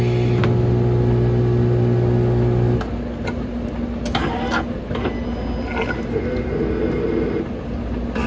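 Bravilor Bonamat coffee machine brewing and dispensing a coffee crema into a mug. A strong steady motor hum runs for the first three seconds, then gives way to a quieter, higher-pitched running sound with scattered clicks.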